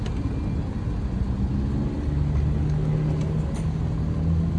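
A steady low mechanical hum, like an engine or motor running, that steps up in pitch and grows a little louder about one and a half seconds in. There are a few faint clicks.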